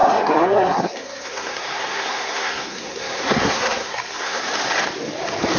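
Skis scraping and hissing over packed piste snow during a descent, swelling with each turn, with wind on the microphone.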